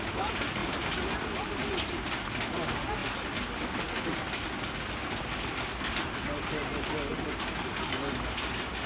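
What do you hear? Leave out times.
Players and coaches calling and shouting across a football pitch, over a steady background hiss.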